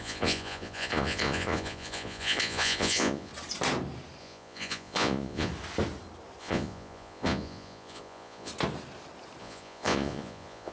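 Rusty steel axe head wetted with kerosene being scrubbed by hand to strip the rust: first quick, dense strokes of a wire brush, then slower single scraping strokes of a rubbing block, about one a second, thinning out toward the end.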